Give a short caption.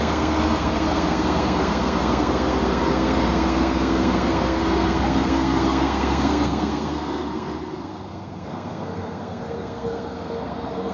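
Diesel engine of a loaded Mitsubishi Fuso Canter dump truck pulling hard uphill, a steady drone with a low rumble as it passes.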